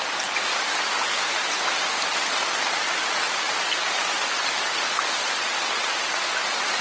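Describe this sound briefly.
Heavy rain falling steadily, an even hiss with scattered sharper drop ticks.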